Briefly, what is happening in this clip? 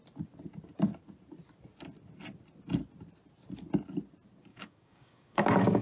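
Metal tools and a small metal part being handled at a steel bench vise: scattered clicks and knocks as a tap is worked and the vise jaws are opened.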